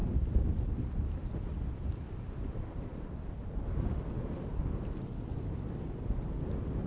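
Strong wind buffeting the microphone with an uneven low rumble beside choppy open water, the wash of small waves mixed in underneath.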